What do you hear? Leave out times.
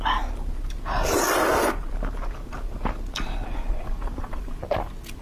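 Close-miked eating sounds from spicy river-snail rice noodles (luosifen) with chicken head: steady wet chewing and mouth clicks, broken by several loud slurps of noodles.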